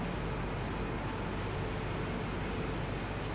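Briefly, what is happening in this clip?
Steady machinery noise of a cherry processing line, conveyor belts and their motors running, with a steady hum under it.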